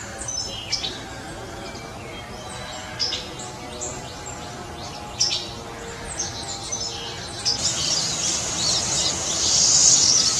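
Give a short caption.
Woodland ambience with songbirds calling.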